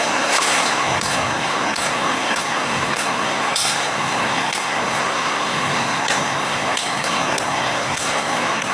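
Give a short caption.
Hand hoe chopping into grassy soil.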